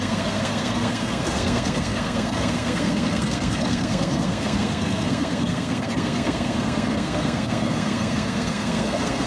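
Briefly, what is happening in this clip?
Pezzolato PTH 1200/1000 M drum wood chipper running under load, its Scania DC16 16-litre V8 diesel working steadily while the drum chips logs into wood chips: a dense, continuous machine noise with a steady hum.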